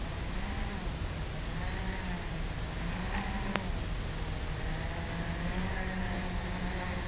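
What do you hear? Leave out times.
Quadcopter's electric motors and propellers buzzing, the pitch rising and falling with throttle, over steady hiss and a thin high tone from the FPV video link.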